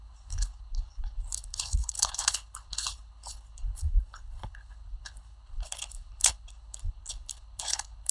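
Foil Pokémon booster pack wrapper crinkling and rustling, with the trading cards inside scraping against it, as the cards are pushed back in and the wrapper is folded down by hand. The sound comes as irregular short scratchy rustles.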